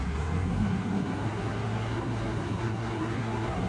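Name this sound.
diesel engine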